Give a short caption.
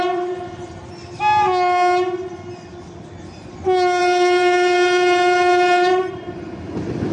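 Indian Railways express train's locomotive horn sounding five blasts as it approaches, the last one the longest.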